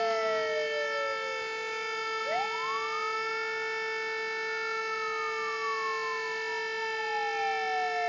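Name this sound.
siren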